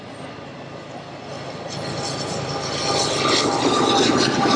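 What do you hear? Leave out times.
Intermodal freight train cars loaded with containers and highway trailers rolling past, steel wheels rumbling and clattering on the rails.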